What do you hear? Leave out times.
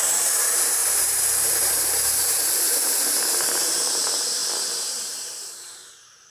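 A man exhaling on a sizzle: one long, steady 'tsss' hiss through the teeth, a controlled exhale in a wind player's breathing exercise.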